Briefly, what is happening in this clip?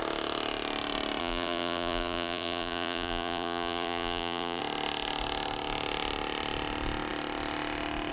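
Kolm 65 cc four-stroke engine of a large radio-controlled model aircraft running in flight. Its pitch sweeps up and down as it passes.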